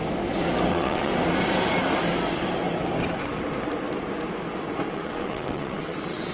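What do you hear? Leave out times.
Steady road and engine noise of a moving car, heard from inside its cabin.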